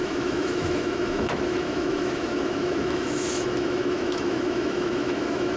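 Steady low hum of a large room, with a single sharp knock about a second in and a brief soft rustle a couple of seconds later.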